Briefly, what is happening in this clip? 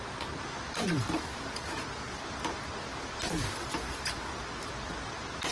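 A bamboo tube being chopped to size with a blade.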